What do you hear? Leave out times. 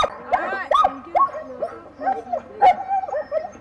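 A team of sled dogs barking in sharp bursts, with yips and whines in between: excited harnessed dogs eager to run.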